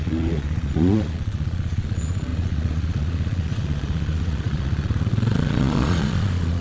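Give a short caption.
Off-road dirt bike engines running, with the nearest bike's revs rising and falling repeatedly as it is throttled through a shallow creek. Water splashes around the wheels.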